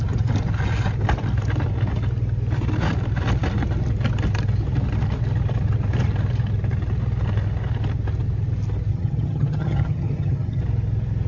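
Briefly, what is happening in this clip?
Kawasaki Mule utility vehicle's engine running at a steady low drone as it drives with its front plow blade pushing snow.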